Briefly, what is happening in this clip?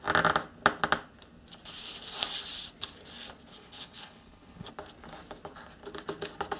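Origami paper being folded and creased by hand on a table: irregular rustling and crinkling, with several louder swishes of paper sliding and being pressed flat.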